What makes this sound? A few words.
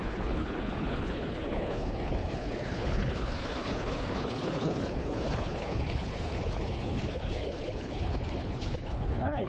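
ocean surf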